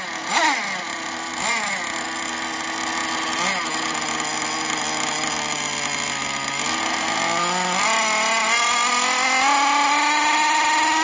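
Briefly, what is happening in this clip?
CMB Evo 45 two-stroke glow engine in a model rigger hydroplane, running out of the water.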